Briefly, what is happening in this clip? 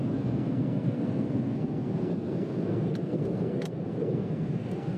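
Steady rushing noise of car wash tunnel machinery, heard from inside a car.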